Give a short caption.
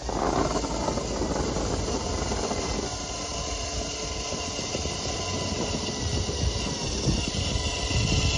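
Electric motors and gearboxes of Tamiya Clodbuster RC trucks whining steadily as they drive over snow, with several steady tones.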